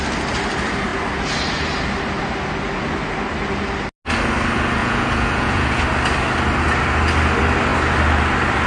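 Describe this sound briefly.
Road traffic: a steady wash of passing cars and vans.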